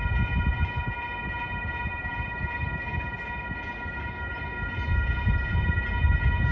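Railroad grade-crossing warning bell ringing steadily while the crossing is activated for an approaching train, over a low rumble.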